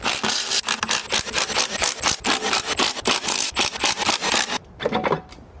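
A Milwaukee cordless power tool runs as a fast run of clicks while it spins out the 12 mm bolts holding a CVT transaxle's bell housing. It stops shortly before the end, after a brief pause and one short final burst.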